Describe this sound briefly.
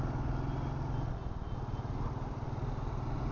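Royal Enfield Meteor 350's single-cylinder engine running steadily at cruising speed under way, heard from the rider's seat over a steady rush of wind and road noise.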